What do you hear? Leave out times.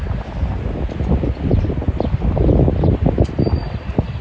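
Wind buffeting the phone's microphone: an uneven low rumble in gusts.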